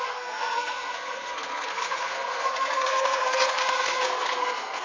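Electric motors of several FSR-E radio-controlled racing boats whining together, a steady whine with other pitches sliding up and down through it as the boats run.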